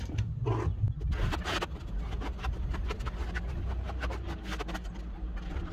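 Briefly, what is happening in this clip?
Plastering trowel scraping monocouche render onto cement board, in a run of short, irregular strokes.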